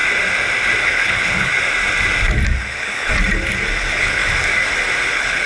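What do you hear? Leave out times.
Steady hiss of water rushing past an underwater camera housing on a scallop dredge under tow, with low uneven rumbling and knocking from the dredge dragging over the gravel seabed.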